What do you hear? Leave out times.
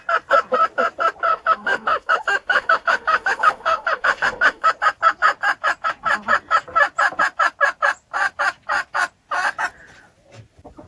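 Silkie chickens clucking: a few scattered short clucks.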